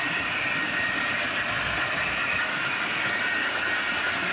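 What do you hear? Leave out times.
Model railway train running on the layout track.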